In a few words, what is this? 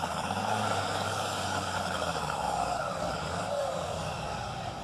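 tractor engine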